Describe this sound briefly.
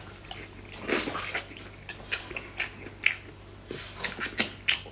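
Close-miked eating: noodles slurped and chewed with wet mouth sounds, and chopsticks clicking against a bowl, over a low steady hum.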